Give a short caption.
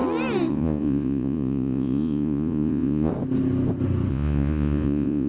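Motorcycle engines running at idle.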